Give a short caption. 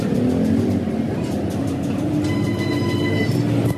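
Stick arc welding on a galvanized steel water-heater tank.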